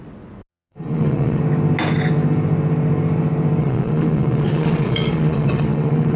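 A steady machine hum starts after a cut, under a sharp ringing clink of metal or glass near the start of the hum and two lighter clinks a few seconds later.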